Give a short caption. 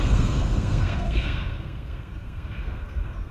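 Airflow buffeting the camera microphone of a paraglider in flight at about 30 km/h.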